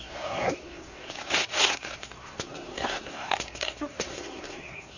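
Large kitchen knife chopping a bunch of fresh leafy herbs on a cutting board: irregular sharp chops with the rustle of the stems and leaves being handled.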